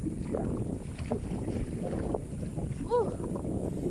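Wind buffeting the microphone with a steady, rough low rumble, on a windy seashore. A short voiced "uh" comes near the end.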